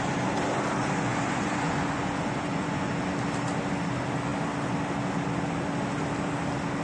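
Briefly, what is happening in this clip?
Truck-mounted knuckle-boom crane running, a steady engine and hydraulic hum with a constant whine, as its grapple-saw head swings a cut tree limb.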